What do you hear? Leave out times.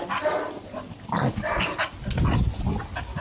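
Two dogs play-wrestling.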